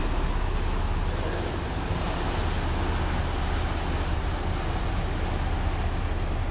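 Steady low hum of a river cruise ship's engines under a loud, even rushing noise.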